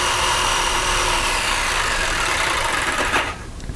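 DeWalt jigsaw cutting a handle cutout in a wood panel, set to a slow speed and low orbital action for a clean cut. The cutting noise is steady, stops for about half a second near the end, then starts again.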